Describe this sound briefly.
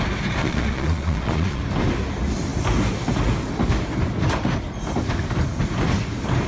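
Class 52 Western diesel-hydraulic locomotive D1062, with its twin Maybach diesel engines, approaching and growing steadily louder.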